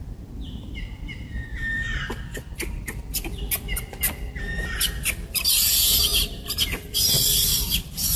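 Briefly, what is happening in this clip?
Infant macaque in distress: thin, high whimpering calls.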